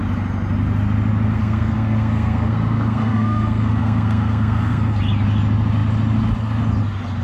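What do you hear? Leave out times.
Armored Caterpillar D9 bulldozer's diesel engine running steadily under load as the dozer shifts a tank bridge.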